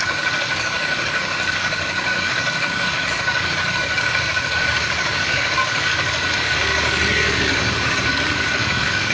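Centrifuge bitumen extractor's electric motor running, spinning the sample bowl to throw the benzene and dissolved bitumen out of the mix; a steady whine.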